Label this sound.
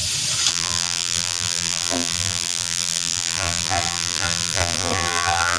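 cup and pan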